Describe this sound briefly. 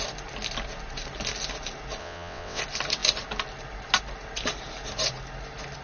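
Small handling noises: scattered rustles, taps and clicks as a plastic LED light bar is handled and set in place.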